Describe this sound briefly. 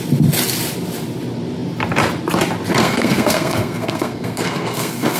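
Grocery packaging being handled on a kitchen counter.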